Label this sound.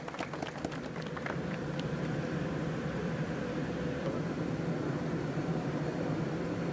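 factory machinery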